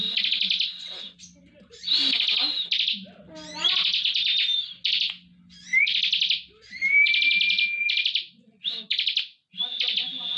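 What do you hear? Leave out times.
Bar-winged prinia (ciblek kristal) singing in its rapid rattling 'ngebren' style.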